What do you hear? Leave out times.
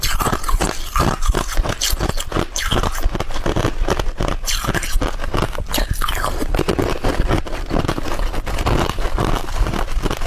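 Thin clear ice shells bitten and chewed close to a clip-on microphone: a steady run of sharp crunches and cracks.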